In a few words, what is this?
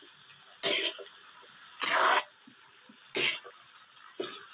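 stir-frying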